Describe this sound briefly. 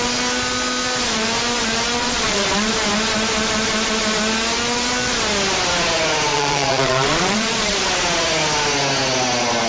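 Two-stroke chainsaw starting up and running at high revs, the throttle held steady with a couple of brief dips.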